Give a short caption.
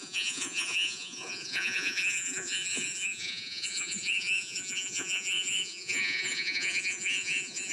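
Birds singing and chirping, several at once, in a continuous outdoor chorus of short, quick calls and trills.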